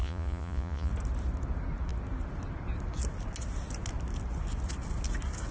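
Steady low rumble of wind and handling noise on a phone microphone outdoors, with scattered faint clicks and ticks.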